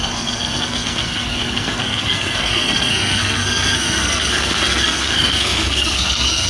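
Stock electric motor and gearbox of a 1997 Radio Shack Enforcer RC monster truck whining as it drives over wood mulch in low gear. The high whine wavers up and down with the throttle and is a little louder in the middle.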